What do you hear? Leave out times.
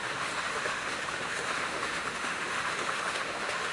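Running water.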